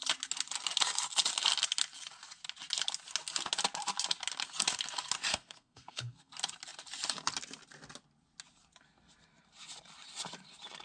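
Foil wrapper of a Pokémon TCG booster pack crinkling and tearing as it is opened by hand. About halfway through it thins to scattered rustles and taps as the cards are pulled out and handled.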